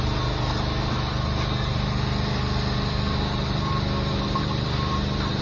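Insects chirping in a steady pulsing rhythm over a constant low hum.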